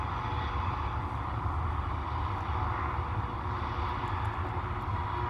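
Steady low background rumble with no distinct events.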